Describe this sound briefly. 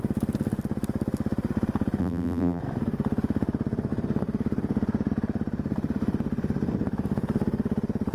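Husqvarna dirt bike engine running steadily at a low, fairly even speed on a grassy, muddy trail.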